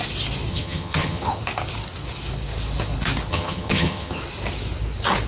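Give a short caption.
Green chili peppers being picked by hand: stems snapping off the plant with a few sharp snaps among rustling leaves.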